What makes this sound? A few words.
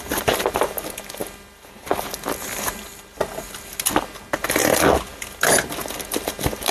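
plastic bag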